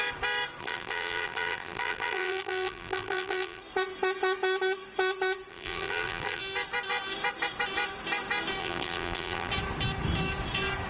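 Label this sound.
vehicle horn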